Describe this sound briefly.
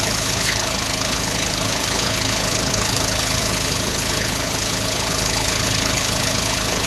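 Drain jetter's small engine running steadily at a constant speed while the high-pressure hose is worked in the drain.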